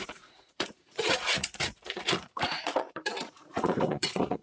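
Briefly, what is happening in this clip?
Old sound deadening being scraped and chipped off the steel floor pan of a Lada 2101, with irregular sharp knocks and thuds. The floor is wet underneath where water has got in between the deadening and the steel.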